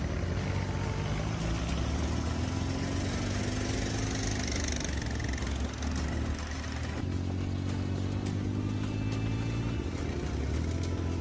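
Dune buggy engine running under throttle on a dirt track. Its pitch climbs as it accelerates, eases off briefly about halfway through, then climbs again twice.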